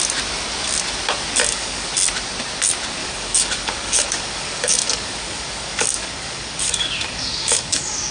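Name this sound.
ratchet wrench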